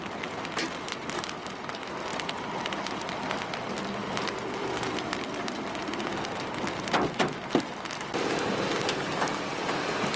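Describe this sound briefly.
Heavy rain and hail pelting wet pavement and parked cars, with hailstones up to ping-pong-ball size.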